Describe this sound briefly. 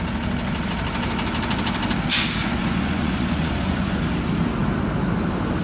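Heavy diesel trucks running steadily.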